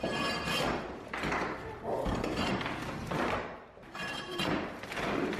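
Flat-bladed floor scraper pushed across a wooden floor in repeated scraping strokes about once a second, with broken plaster and flooring debris clattering ahead of the blade.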